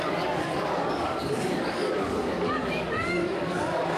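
Gym crowd chatter, with a basketball bouncing on a hardwood court and a few short squeaks near the end.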